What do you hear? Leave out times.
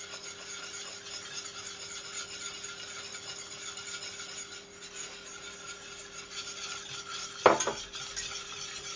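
Metal whisk stirring in a pot of hot sugar caramel as heavy cream is poured in, with a steady sizzling hiss from the bubbling caramel and small scraping ticks of the whisk.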